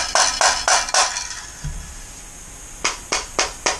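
Fingers tapping the side of a metal AR-15 magazine, about five quick sharp taps in the first second. After a pause of about two seconds, a similar run of taps on a polymer Magpul PMAG starts near the end, as the two magazines' sounds are compared.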